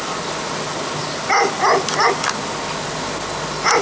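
A dog barking in short barks: one at the start, three in quick succession about one and a half seconds in, and one more near the end.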